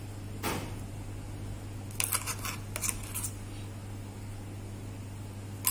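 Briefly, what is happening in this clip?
Steel spoon scraping and clinking against a mixer jar and a glass bowl as thick chutney is spooned out.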